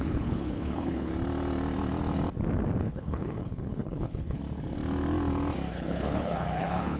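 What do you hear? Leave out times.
Dirt bike engine running and revving as it is ridden over a trail, its pitch rising and falling again and again with the throttle.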